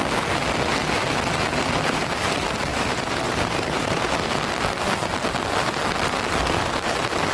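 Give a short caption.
Heavy rain pouring steadily, a dense even hiss.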